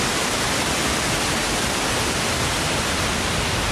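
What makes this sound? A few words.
stream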